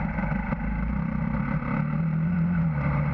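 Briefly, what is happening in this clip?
Husqvarna TE 250 dirt bike engine under way, its revs rising and falling again and again as the throttle is worked. Heavy wind rumble on the microphone and a few sharp clicks run through it.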